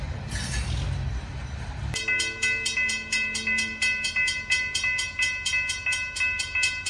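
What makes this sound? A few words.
crossing bell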